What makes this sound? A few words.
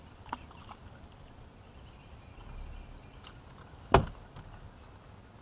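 boat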